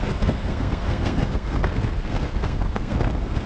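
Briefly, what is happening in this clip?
Wind buffeting the microphone at freeway speed on a 2016 Honda CB500X, a steady rush with the motorcycle's parallel-twin engine and tyre noise running underneath.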